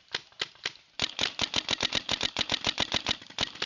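Paintball marker firing close to the microphone: a few single shots, then a rapid string of about nine shots a second for nearly three seconds.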